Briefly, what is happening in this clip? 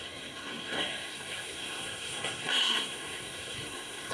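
Metal utensils clinking and knocking against a cooking pot, a dozen or so short, sharp clatters at uneven intervals over a steady low hiss.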